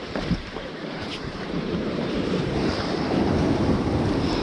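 Sea swell washing in over rock blocks at the water's edge, building to a surge about halfway through, with wind buffeting the microphone.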